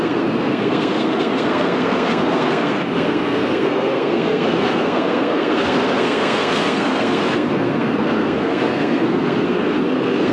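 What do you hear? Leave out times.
Roller coaster cars running along the track, a steady noise without a break.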